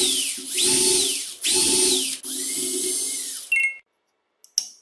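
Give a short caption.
Cordless drill driving a screw into wood in four short runs, the motor speeding up and winding down at each trigger pull. A few quick sharp clicks follow.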